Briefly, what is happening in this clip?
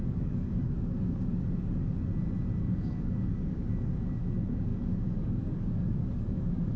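Airbus A380 cabin noise: a steady low rumble heard from inside the passenger cabin.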